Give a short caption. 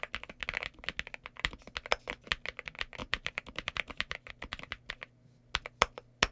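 NuPhy GEM80 mechanical keyboard with an FR4 plate, 70-durometer silicone sock, NuPhy Mint switches and mSA PBT keycaps, typed on quickly and continuously.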